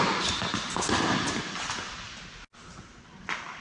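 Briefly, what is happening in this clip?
Tennis ball struck by rackets and bouncing on an indoor hard court during a rally: a string of sharp hits, each echoing around the hall.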